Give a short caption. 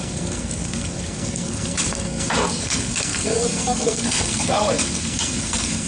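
Meat, nopales and onions sizzling on a flat-top griddle over a steady low rumble, with scattered clicks and scrapes of a metal spatula on the steel plate.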